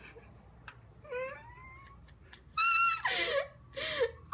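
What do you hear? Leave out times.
Girls laughing hard: a breathy burst of laughter.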